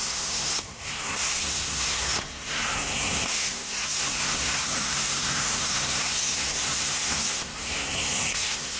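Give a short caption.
CNC plasma cutter's arc and air jet hissing steadily as the torch cuts 2 mm galvanized sheet on a water-cooled table. The hiss breaks off for a moment about a dozen times, as the arc stops and re-strikes between cut segments.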